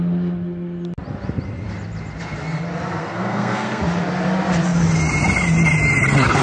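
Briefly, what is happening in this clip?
Rally cars at racing speed, one after another. Each engine revs up through the gears, the pitch climbing and dropping back at each shift.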